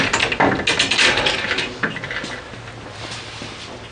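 Fishing rods clacking against a glass display counter as they are handled: a few sharp knocks in the first second or so, dying away by about two seconds in.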